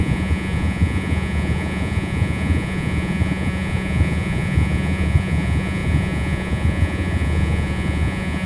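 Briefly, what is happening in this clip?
Cessna 172's piston engine and propeller running steadily at a constant pitch, heard from inside the cockpit.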